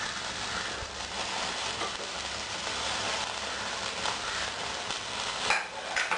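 Gas stove burner flame burning steadily with a low rumble, roasting a marinated chicken leg set on a wire stand directly over it. Two short, sharper sounds near the end.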